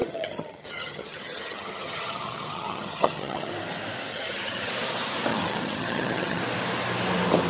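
A steady engine hum and rushing noise that grows a little louder, with a few sharp knocks as hollow concrete blocks are set down on one another.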